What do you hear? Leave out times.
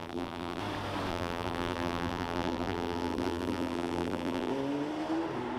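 Porsche 992 GT3 RS's naturally aspirated flat-six passing close.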